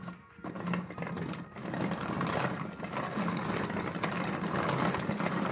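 Manual food chopper being worked by hand: its blades whirring and rattling as they chop onion, tomato and cucumber chunks in the plastic bowl. Stop-start at first, the whirring turns continuous and louder about one and a half seconds in.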